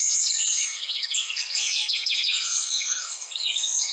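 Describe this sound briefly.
Birdsong ambience.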